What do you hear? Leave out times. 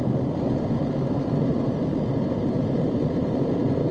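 Four Kuznetsov NK-86 turbofans of an Ilyushin Il-86VKP (Il-80) at takeoff power as it rolls out of a touch-and-go and climbs away.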